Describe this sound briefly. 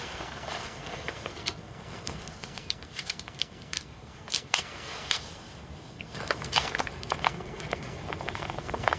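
Food-prep handling noises: stainless steel bowls and utensils knocking and clinking on a wooden table, with crinkling and rustling of packaging, in many short clicks and taps.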